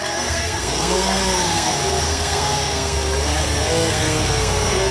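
A power carving tool cutting into wood, its motor running steadily with the pitch rising and falling as it bites and eases off.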